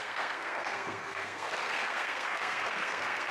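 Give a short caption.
A hall of school students applauding, a steady, dense clapping that goes on through the pause in the speech.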